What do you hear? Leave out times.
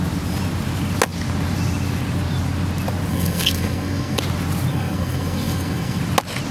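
A baseball popping into a catcher's leather mitt.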